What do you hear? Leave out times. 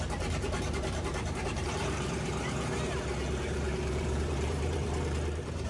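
Monster truck engine running steadily at low speed, a continuous low drone, with people shouting and whooping at it several times as it passes.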